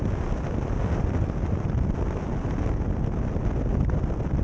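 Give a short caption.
Steady wind rush buffeting the microphone of a camera mounted on a motorcycle at highway speed, mixed with the bike's engine and tyre noise.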